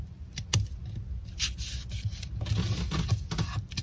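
Hands pressing a freshly glued paper card onto a paper page and smoothing it flat: faint rubbing and rustling of paper, with a sharp click just under a second in.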